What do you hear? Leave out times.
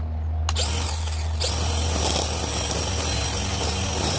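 Electric string trimmer running in stretches, its motor whining as the line cuts tall grass.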